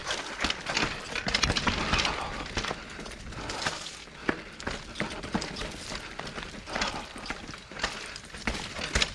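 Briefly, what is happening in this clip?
Wind buffeting a GoPro's microphone.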